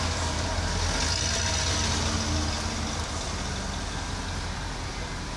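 1972 Dodge Challenger engine idling close to the grille-mounted microphone, a steady low rumble. A pickup truck drives past just in front; its sound swells about one and a half seconds in and fades away.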